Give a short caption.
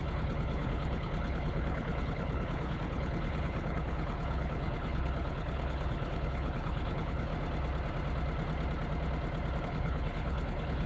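John Deere 830's two-cylinder diesel engine running steadily while the tractor slowly pulls a weight-transfer sled, with an even low pulse and no change in speed.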